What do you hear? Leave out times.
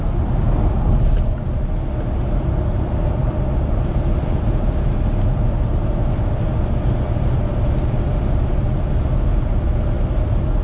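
Car cruising on the highway, heard from inside: a steady low rumble of tyres and engine with a faint hum.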